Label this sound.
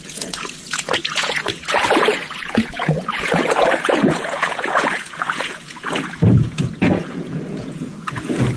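canoe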